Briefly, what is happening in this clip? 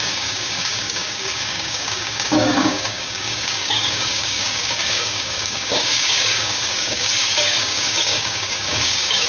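Stir-frying in a wok: food sizzling in hot oil while a spatula scrapes and tosses it, with scattered knocks of the spatula on the wok.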